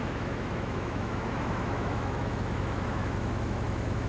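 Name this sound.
vehicle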